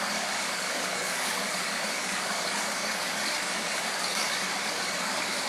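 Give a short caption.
Indoor koi pond's waterfall and jet return running: a steady rush of water.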